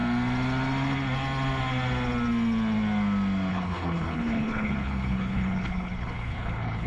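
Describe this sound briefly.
Motorcycle engine recorded on board at track pace, its revs climbing and falling several times as the rider accelerates along the straights and slows for the corners.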